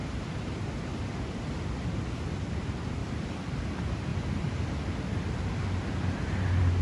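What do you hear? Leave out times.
Whitewater rapids of a steep, rocky creek rushing over boulders: a steady, loud roar of water.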